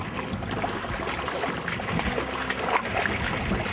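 Splashing in shallow river water as a hooked brown trout is landed by hand, over the steady rush of the river. A few sharper splashes come about three seconds in.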